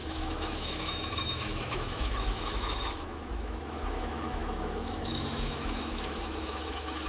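Benchtop band saw running, its blade cutting through a block of wood with a steady motor hum under the rasp of the cut. The cutting noise eases for about two seconds midway, then picks up again.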